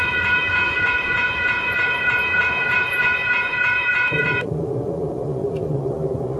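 Double-stack container freight train rolling past, with a steady high-pitched ringing tone over the rumble of its cars. About four and a half seconds in this cuts off abruptly, and the low rumble of a Boeing 747's four jet engines passing overhead takes over.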